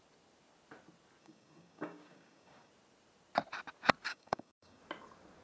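Scattered light knocks and clicks of a wooden plane body and hand tools being handled and set down on a wooden workbench, with a quick cluster of sharper knocks about three and a half seconds in.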